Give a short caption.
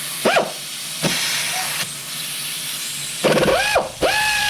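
Pneumatic air ratchet run in short bursts, each whine rising and falling in pitch.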